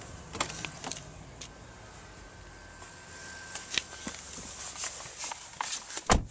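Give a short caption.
A car's driver door being opened and someone climbing into the seat.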